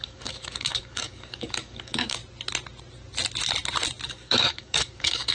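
Foil wrapper of a baseball card pack crinkling and crackling in the hand: a run of sharp, irregular crackles, loudest about four and a half seconds in.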